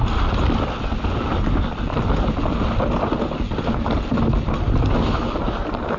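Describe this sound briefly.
Mountain bike riding fast down a dry dirt and gravel trail: tyres crunching over loose stones and the bike rattling over bumps, a constant clatter with frequent knocks.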